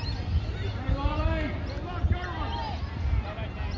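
Distant shouts and calls from players and spectators at a junior Australian rules football game, several voices overlapping, over a steady low rumble of wind on the microphone. A few short thumps break through, the sharpest about two seconds in.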